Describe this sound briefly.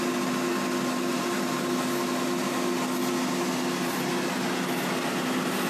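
Cooling fans in an outdoor telecom equipment cabinet running with a steady whir and an even hum.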